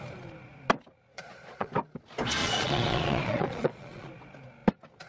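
Table saw running, then winding down with a falling whine as the blade coasts to a stop. This happens twice, with sharp knocks of wood pieces being handled in between.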